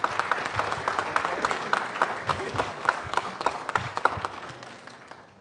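Congregation applauding, a dense patter of many people clapping that starts at once and fades away over the last second or so.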